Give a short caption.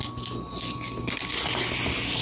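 Folded paper leaflet being handled and unfolded.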